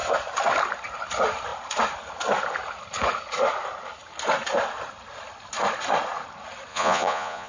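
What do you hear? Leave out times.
Conical woven-bamboo fish traps being plunged again and again into shallow water.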